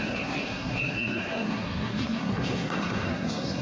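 Sneaker soles squeaking on a ball hockey court: a few short, wavering squeaks in the first second and a half. Scattered sharp clacks of sticks and ball are heard over a steady low hum.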